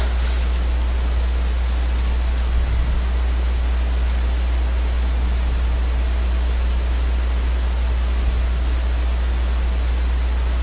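A computer mouse clicking five times, about one click every two seconds, as it pages through photos in a viewer, over a steady low electrical hum.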